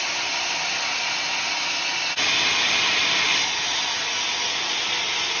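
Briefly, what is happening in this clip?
Band sawmill cutting lengthwise through a rotten Johar log with an American-made saw blade: a steady mechanical saw noise.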